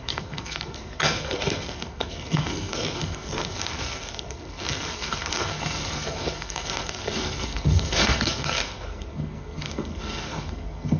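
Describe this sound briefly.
Clear plastic shrink-wrap being torn and peeled off a cardboard product box: irregular crinkling and crackling with sharp snaps.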